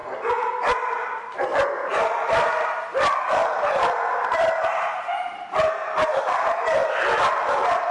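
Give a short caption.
Dogs barking and yipping over and over during rough play, each bark ringing on in a hard-walled room.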